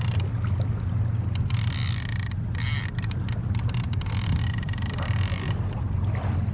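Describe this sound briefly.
Spinning fishing reel cranked in spurts, its gears whirring, to take up line on a hooked sturgeon swimming towards the angler. A steady low hum runs underneath.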